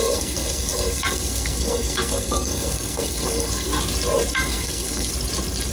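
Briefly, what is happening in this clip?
Garlic frying in hot oil in a pot, with scattered clicks of a spoon against the pot.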